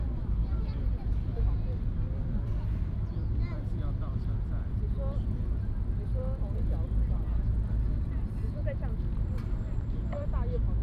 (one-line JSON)
{"title": "Main library, National Taiwan University - In the Plaza", "date": "2016-03-04 17:50:00", "description": "in the university, In the Plaza, Traffic Sound, Bicycle sound", "latitude": "25.02", "longitude": "121.54", "altitude": "17", "timezone": "Asia/Taipei"}